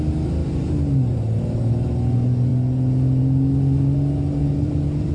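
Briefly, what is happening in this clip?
Cab interior sound of a Dodge Ram's 24-valve Cummins 5.9 L inline-six turbodiesel pulling with a high turbo whistle.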